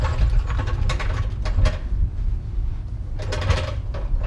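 Hand ratchet wrench clicking in short runs as bolts are turned, with a quieter pause in the middle.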